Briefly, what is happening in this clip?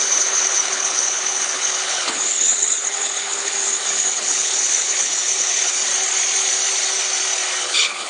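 Electric drill with a quarter-inch bit boring through the dolly's metal frame rail.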